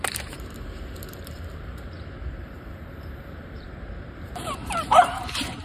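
Small dog whining and yipping in short, high, pitch-bending cries that start about two-thirds of the way in, over a low steady outdoor rumble.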